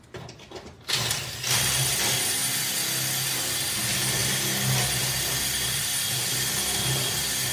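Cordless drill running steadily under load, boring into the metal top housing of an ATM. It starts a little over half a second in, after a few short clicks.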